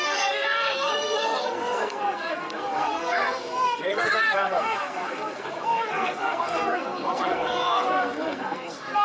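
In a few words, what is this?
voices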